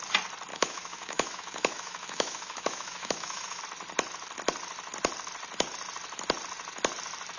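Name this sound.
model engine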